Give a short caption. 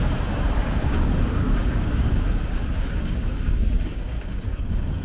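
Road traffic.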